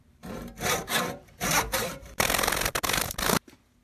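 Hand saw cutting through the wooden handle stub of a hammer head held in a bench vise. There are a few separate strokes, then a quicker, steadier run of strokes that stops about three and a half seconds in.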